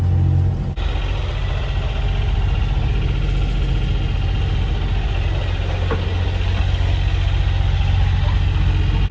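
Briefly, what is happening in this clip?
A sailing yacht's engine running steadily while the boat motors along, with a strong low drone under wind and rushing water.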